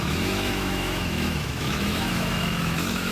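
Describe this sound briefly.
Motorcycle engine running close by.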